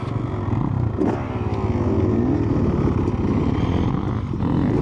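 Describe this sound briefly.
GasGas enduro dirt bike engine revving up and down continuously as it is ridden over rough trail, with a few sharp knocks and clatter from the bumps.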